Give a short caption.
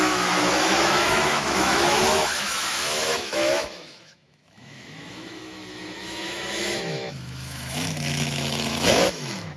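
Drag racing car engines at full loudness in several cuts.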